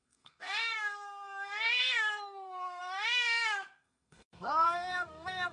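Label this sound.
cat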